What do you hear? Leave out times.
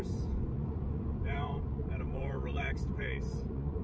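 2022 Toyota GR86's 2.4-litre flat-four boxer engine under hard acceleration, heard from the cabin. The revs climb.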